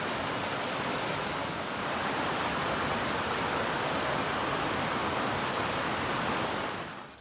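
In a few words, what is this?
water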